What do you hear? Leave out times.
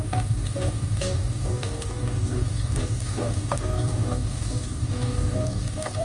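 Minced garlic sizzling in hot oil in a nonstick frying pan: a steady hiss with many small crackles and pops.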